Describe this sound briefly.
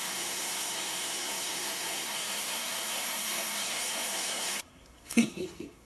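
Countertop blender motor running steadily as it mixes a thick ground-meat and vegetable paste.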